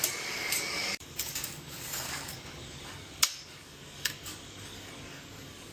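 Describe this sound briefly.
Restaurant kitchen working sounds: clinks and knocks of metal pots, pans and utensils over a steady background noise with a high steady whine.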